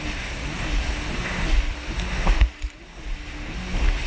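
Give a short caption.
Yamaha jet ski's engine running under way.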